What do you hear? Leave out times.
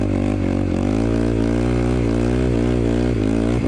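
Sport ATV's single-cylinder four-stroke engine, ridden hard over sand and heard close up from the quad itself, with the revs rising and falling constantly as the throttle is worked.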